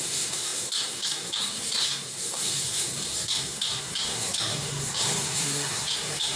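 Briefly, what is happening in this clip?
Metal spatula scraping and clanking against a steel wok as fried rice is stir-fried, over a steady frying sizzle.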